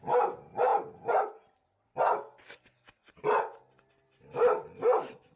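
A dog barking seven times: a quick run of three about half a second apart, two single barks, then a closing pair.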